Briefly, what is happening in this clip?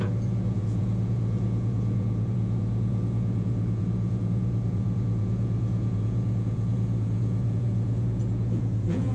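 A truck engine idling steadily, an unchanging drone, with a few light clicks and knocks over it.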